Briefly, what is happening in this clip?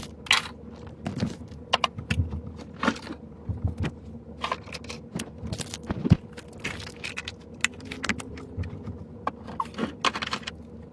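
Small objects being handled on a nightstand while it is tidied: irregular clicks, taps and knocks of items picked up and set down, with rustling of paper receipts.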